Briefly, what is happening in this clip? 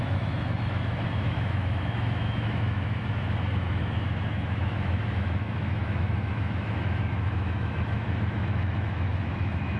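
A string of CSX diesel-electric locomotives, including EMD SD50 and GP15 units, rolls past close by with their engines running in a steady, loud, low drone.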